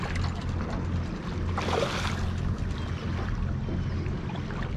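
Steady low hum under the sound of water and wind at the lake's edge, with one brief splashy rush about two seconds in.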